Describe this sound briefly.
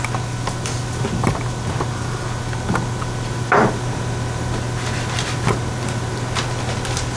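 Objects being handled on a stage table: four short, separate knocks and clicks.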